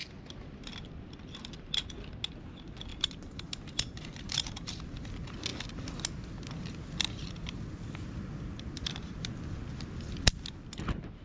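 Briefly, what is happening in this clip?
Metal rappelling gear, carabiners and hardware, clinking and clicking irregularly as it is handled while rigging a rope.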